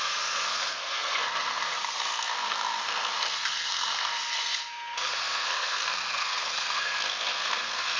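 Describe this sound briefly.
Angle grinder cutting into the cast-on lump on top of a bronze church bell, a steady grinding of the disc in bell metal.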